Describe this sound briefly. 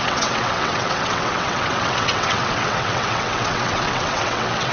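Heavy rain falling steadily on vegetation and ground.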